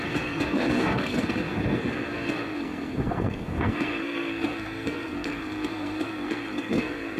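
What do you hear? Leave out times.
Dirt bike engine running as it is ridden along a trail, its pitch wavering up and down with the throttle.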